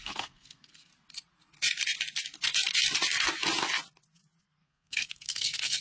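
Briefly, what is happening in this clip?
Hands crushing and crumbling brittle, crispy rolled shapes into shards.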